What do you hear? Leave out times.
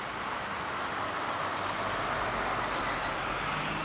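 Boeing 787 Dreamliner's General Electric GEnx turbofan engines spooling up for takeoff.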